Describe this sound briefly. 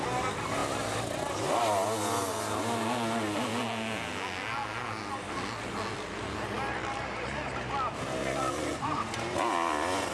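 Sidecar motocross outfits racing on a dirt track, their engines revving up and down as they corner and accelerate past.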